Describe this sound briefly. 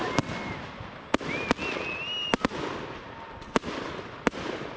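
Aerial fireworks display.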